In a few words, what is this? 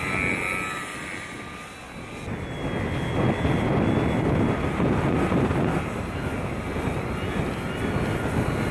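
RC airplane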